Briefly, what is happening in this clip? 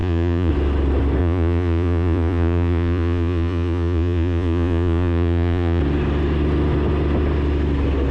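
Can-Am Ryker 900's three-cylinder engine running under way at a steady cruise.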